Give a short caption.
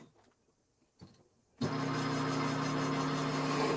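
Grizzly G4000 metal lathe running steadily with its motor hum while turning an aluminium pulley blank.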